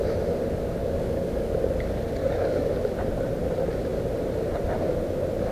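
Steady low rumble of wind and handling noise on a body-worn action camera, with a few faint scuffs and clicks as the wearer moves about.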